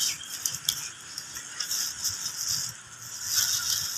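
Crinkly rustling of a plastic bag worn as a glove while sausages are turned by hand on a wire-mesh grill over a wood fire, coming in about three spells with small crackling clicks.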